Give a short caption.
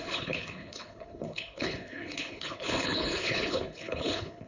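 Close-miked eating of spiced sheep's head meat: wet chewing, lip smacking and slurping in an irregular run of short bursts, with louder bites here and there.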